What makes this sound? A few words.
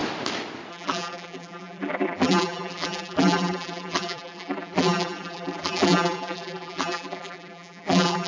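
fireworks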